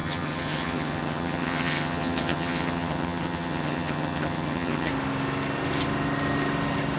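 A landing craft's engine running with a steady low drone through the boat, with a few short sharp ticks over it.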